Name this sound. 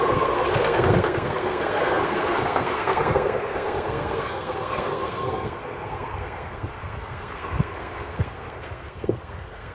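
freight train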